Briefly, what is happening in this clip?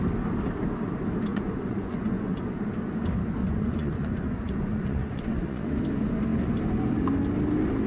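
In-cabin sound of a Subaru BRZ's 2.0-litre flat-four boxer engine and tyres while driving, a steady drone with the engine still warming up from a cold start.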